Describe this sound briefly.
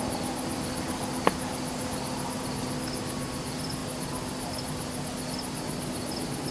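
Crickets chirping in a steady, even rhythm over a steady low hum.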